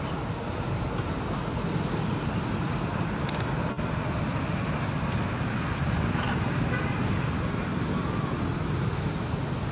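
Steady low rumbling background noise, with a few faint clicks early on and a short thin high tone that sounds twice near the end.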